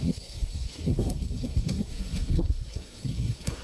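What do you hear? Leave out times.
Wind gusting against the tent and microphone in low, rumbling surges that come and go.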